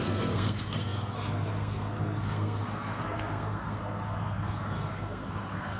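Insects chirping in a high, evenly pulsing pattern over a low, steady hum.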